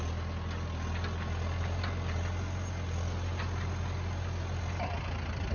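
John Deere loader tractor's diesel engine running steadily, heard from the operator's seat, as the tractor drives with a round bale on the front loader. A few light clicks and rattles sound over the engine.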